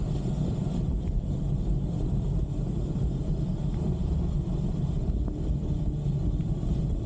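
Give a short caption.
Wind buffeting the microphone of a camera on a moving bicycle, with road noise.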